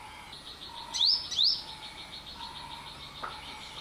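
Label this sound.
sunbird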